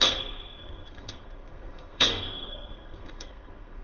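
The lower tension spring of an Influencer microphone boom arm, a budget scissor-style arm, twangs twice as the arm is moved. Each twang is a sharp hit with a ringing tone that fades within about half a second. It is a 'sprung noise': the spring sits too close to the arm's metal and flings around against it.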